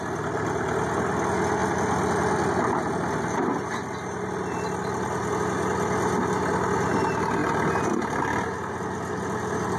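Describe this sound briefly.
Caterpillar 933 crawler loader's engine running as the machine climbs over and crushes a car under its tracks.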